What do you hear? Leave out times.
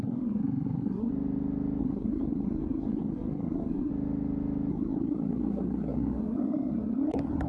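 Yamaha Ténéré 700's 689 cc CP2 parallel-twin engine, heard through an aftermarket Dominator GP1 exhaust while riding.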